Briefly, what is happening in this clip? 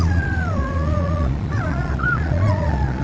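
Young puppies whimpering: a string of short, high-pitched whines one after another.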